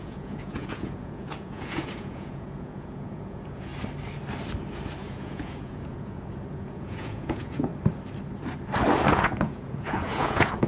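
A large paperback book handled in gloved hands: soft scattered rustles and taps of its cover and pages, then two louder paper rustles near the end as the cover is flexed.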